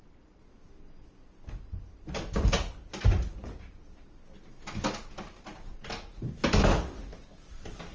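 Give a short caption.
A string of irregular knocks and thuds, spaced unevenly.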